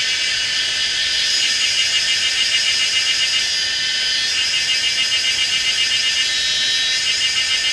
水牆, 桃米里 Puli Township - in the woods
in the woods, Cicada sounds, Far from the river sound
Zoom H2n MS+XY